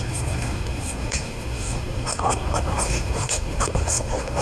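Fine felt-tip marker writing on paper, faint scratchy strokes with a few sharp taps of the tip.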